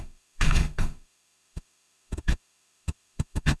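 Computer mouse and keyboard clicking: about eight sharp, single clicks at uneven spacing over the last two and a half seconds, after a short soft noise in the first second.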